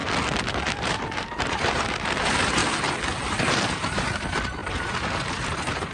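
Strong wind buffeting the microphone: a loud, unbroken rush of noise, heavy in the low end, that swells and eases with the gusts.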